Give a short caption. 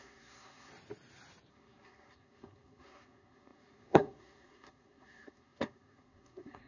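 Irregular handling sounds: scattered sharp knocks and clicks with light rubbing between them.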